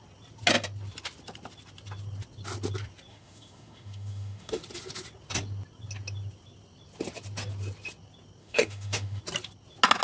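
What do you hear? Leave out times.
A wire whisk clinks and scrapes against a glass baking dish as boiled potatoes are mashed, giving sharp irregular clicks.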